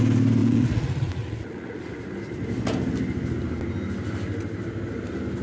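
A motor engine running, loudest in the first second and then settling to a steady rumble, with a single sharp click about three seconds in.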